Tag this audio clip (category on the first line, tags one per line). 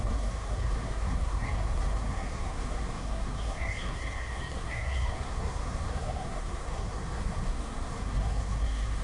Soundscapes > Nature
alice-holt-forest
meadow
field-recording
nature
raspberry-pi
natural-soundscape
soundscape
phenological-recording